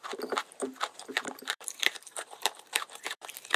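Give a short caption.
Close-up wet mouth sounds: rapid lip and tongue clicks, smacks and chewing noises.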